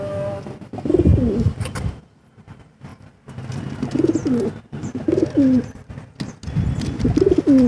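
Domestic pigeons cooing: four coos, each bending up and down in pitch, about a second in, near four, near five and a half and near seven and a half seconds.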